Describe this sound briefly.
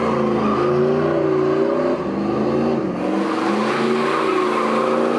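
Chevrolet Monte Carlo SS V8 held at high revs while doing donuts, its rear tyres spinning and squealing on the pavement.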